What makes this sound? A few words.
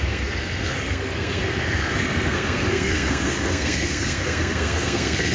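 freight train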